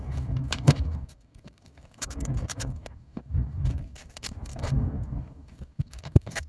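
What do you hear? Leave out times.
Small laser-cut plywood puzzle pieces being handled: light clicks and snaps as parts are pushed out of the wooden sheet and pressed together.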